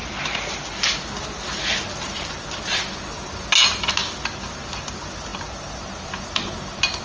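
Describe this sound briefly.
Scattered light metal clicks and clinks as machine screws are fitted by hand into the steel leg brackets of an office chair.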